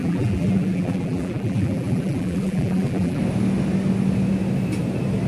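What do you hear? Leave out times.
Passenger train of the 19031 Yoga Express moving through a station, heard from alongside its coaches: a steady running rumble with a constant low hum.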